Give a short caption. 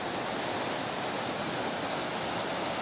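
Waterfall and the rapids below it rushing, a steady, even roar of falling and churning water with no breaks.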